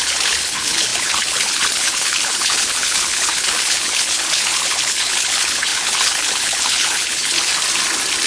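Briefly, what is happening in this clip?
Water rushing and spraying out of the seams of a clear acrylic flow-test rig under increased flow, a steady splashing hiss without breaks. The rig is leaking at its joints.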